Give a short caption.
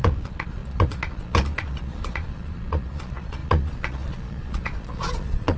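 Footsteps on concrete and irregular knocks and rustles of a body-worn camera and work clothing, over a steady low rumble.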